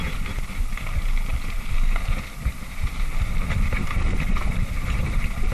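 Mountain bike ridden fast: wind buffeting the microphone over tyre noise and the rattle of the bike. The knocks get busier about three and a half seconds in, as the bike leaves the tarmac lane for a rough grassy track.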